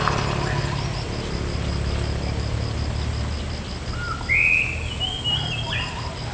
Hualong Ln., Yuchi Township - Bird calls
Bird sounds
Zoom H2n MS+XY